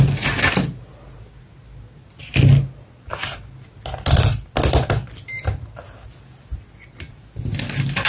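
Handling noise of test leads and wires being fitted to a power supply's output terminals and a test bulb: a scattered series of short clicks and clatters with quiet gaps between them.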